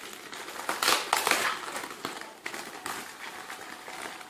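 Plastic packaging crinkling and rustling as it is handled, in irregular crackles that are loudest about a second in.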